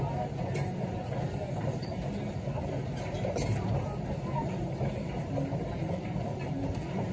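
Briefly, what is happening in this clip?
Busy gym ambience.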